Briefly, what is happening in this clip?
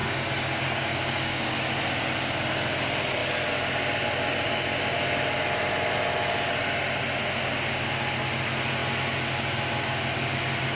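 Motor boat under way at speed: the engine running steadily under load, with the rush of water and wake along the hull.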